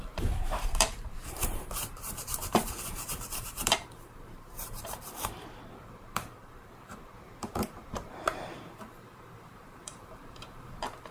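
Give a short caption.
A small brush scrubbing at the silicone-covered connector on a scooter battery's circuit board.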